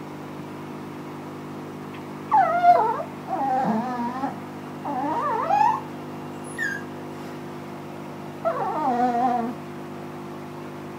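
Small teacup dog whining excitedly in high, wavering cries: four bouts of about a second each from about two seconds in, then a short squeak and a last whine near the end.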